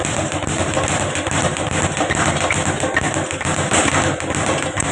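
Speed bag rattling against its wooden rebound platform under rapid punches from wrapped fists: a fast, even drumming of taps.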